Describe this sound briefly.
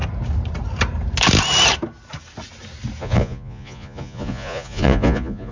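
Socket wrench with a 12 mm socket loosening the oil filter housing bolts: scattered metal clicks and tool handling.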